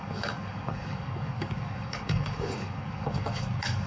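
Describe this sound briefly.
Scattered sharp clicks and taps from handling a plastic powder-blush compact, about nine in all at uneven intervals.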